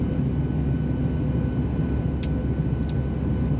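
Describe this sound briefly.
Steady cabin noise of a Boeing 737-600 in flight, heard beside the wing: the low rumble of the CFM56-7B turbofan engines and airflow.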